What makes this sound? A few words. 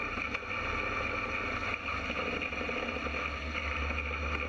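race car engine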